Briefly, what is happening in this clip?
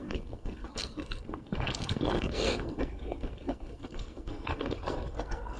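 A person chewing and biting into steamed buns (baozi) in chili oil, with many short, irregular clicking mouth sounds.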